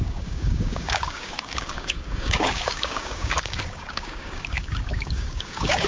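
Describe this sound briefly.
Shallow marsh water splashing and sloshing irregularly as people wade and work in it, with wind rumbling on the microphone.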